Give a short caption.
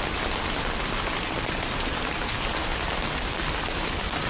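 Steady rain falling, a constant even hiss with scattered close drop hits.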